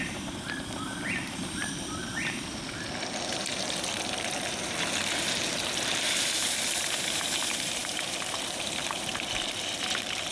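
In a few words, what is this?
frying fish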